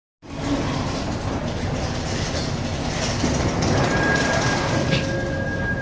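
Steady carriage noise heard from inside a Seoul Metropolitan Subway Line 1 electric commuter train, starting abruptly half a second in. A steady high whine joins about four seconds in.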